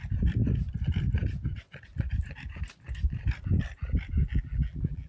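A dog panting rapidly, close to the microphone, with irregular low thumps and rumble underneath.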